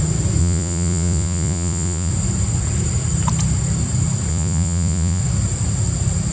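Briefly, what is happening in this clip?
Steady high-pitched drone of forest insects, with a low rumble underneath.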